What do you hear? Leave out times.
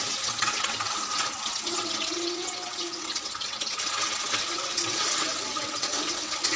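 Diced hard-boiled eggs frying in hot oil in a kadhai.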